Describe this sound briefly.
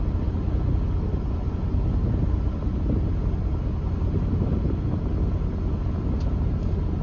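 Semi-truck's diesel engine idling, a steady low rumble heard inside the cab.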